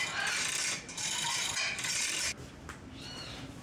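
Metallic rattling and clinking of a roller chain working over a sprocket ratchet on a bicycle-hub axle, as a lever pulls the chain up and down. It becomes much quieter near the end.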